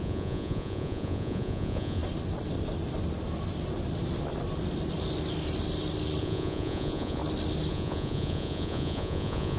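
Narrow-gauge train heard from on board while it runs: a steady rumble and rattle of the coach and wheels on the rails. A steady hum joins in about five seconds in.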